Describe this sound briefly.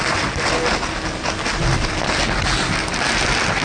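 Puppies scrambling on a dog bed wrapped in clear plastic: irregular crinkling and rustling of the plastic with light scratches and taps of paws.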